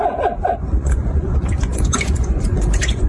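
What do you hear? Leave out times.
Hatchling crocodiles chirping.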